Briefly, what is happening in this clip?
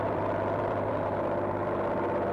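Diesel engines of heavy earth-moving motor scrapers running steadily under load.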